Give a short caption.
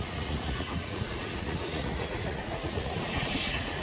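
Train hauled by steam locomotive 3801 running at speed, heard from an open carriage window: the wheels clatter over the rail joints amid a steady rush of wind and hiss. The hiss swells a few times.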